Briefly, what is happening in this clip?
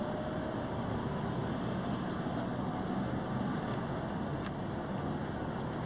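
Steady, dense road traffic noise of engines and tyres passing close by.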